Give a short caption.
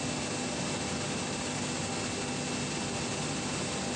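BK37-8ZG screw air compressor running: a loud, even rush of machine noise with several faint steady tones in it.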